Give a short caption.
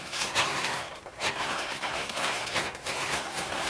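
Coarse salt crunching and scraping in a metal tray as gloved hands and a spatula spread it, in short irregular crunches.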